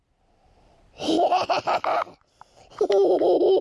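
A child laughing in two high-pitched bursts, the first starting about a second in and the second near the end.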